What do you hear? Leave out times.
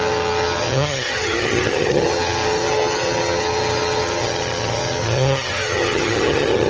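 Gas chainsaw cutting through logs.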